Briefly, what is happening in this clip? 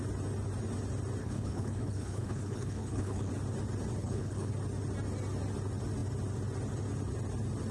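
Airliner cabin noise in cruise: a loud, steady drone of engines and airflow with a deep hum.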